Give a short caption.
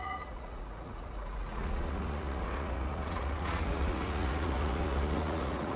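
Level-crossing warning bell ringing.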